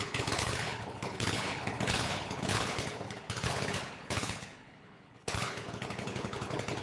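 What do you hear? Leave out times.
Kohler Command 22.5 hp V-twin engine on a garden tractor running rough.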